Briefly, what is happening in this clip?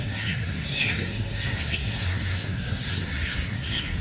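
Outdoor ambience: birds calling over and over, short calls repeated all through, above a steady low rumble.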